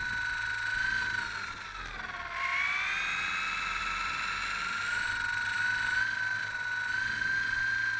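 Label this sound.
model airplane motor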